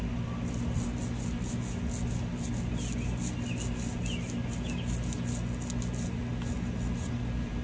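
A steady low mechanical hum, with a faint, fairly regular high scratching that stops about six and a half seconds in and a few short high chirps in the middle.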